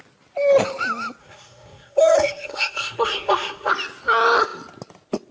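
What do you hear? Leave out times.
A man laughing helplessly, without words.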